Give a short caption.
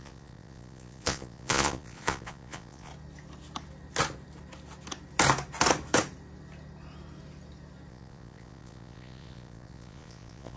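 Cardboard shipping box being handled and its tear strip ripped open: scattered taps and scrapes.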